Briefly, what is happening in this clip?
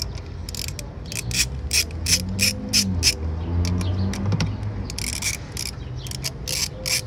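Hand ratchet clicking in quick runs, with short pauses between strokes, as it loosens the bolts that hold the fuel rail to the injectors.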